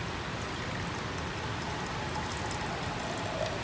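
Dilute salt-water solution being poured from a glass beaker into a larger glass beaker, a steady trickling stream as it fills toward the 150 ml mark.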